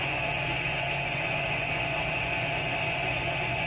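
Steady low hum with a hiss, unchanging throughout: background machine noise with no separate knocks or clicks.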